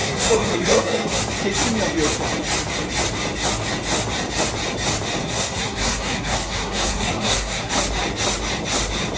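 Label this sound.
frame saw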